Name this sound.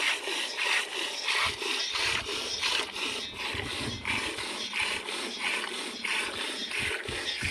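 milking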